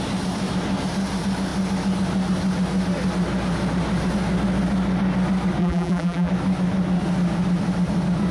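Engine running steadily: a constant low hum over an even rush of noise, starting abruptly.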